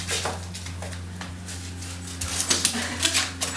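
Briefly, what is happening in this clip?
Siberian husky whining and giving short barks, among irregular sharp knocks and clatter, over a steady low hum.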